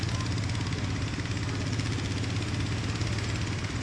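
Small engine running steadily with a low, even drone.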